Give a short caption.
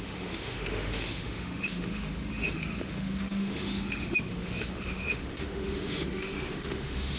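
Clicks, taps and rustles from a foot pump being handled, its hose and gauge moved about, over a steady low rumble.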